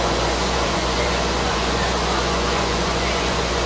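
Steady rushing noise with a low, even hum under it, unchanging throughout: the cooling fans of an open test bench running.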